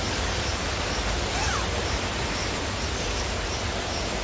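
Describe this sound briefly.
Outdoor ambience: a steady hiss and low rumble.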